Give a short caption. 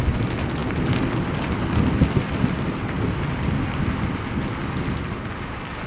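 Steady rain with scattered drop ticks over a low, rolling rumble of thunder.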